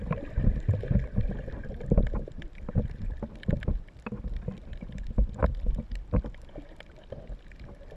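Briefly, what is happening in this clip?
Muffled underwater sloshing and rumbling, picked up by a camera held underwater by a swimmer in fins, with irregular low thuds.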